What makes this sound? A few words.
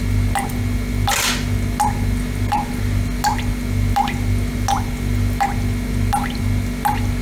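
dripping tap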